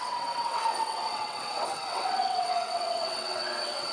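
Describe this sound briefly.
Alstom Metropolis metro train pulling in and braking to a stop. The motor whine falls steadily in pitch as it slows, over a steady high squeal, and grows louder as the train nears.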